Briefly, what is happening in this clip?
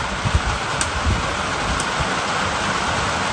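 Steady rain falling, an even hiss, with a few sharp clicks now and then.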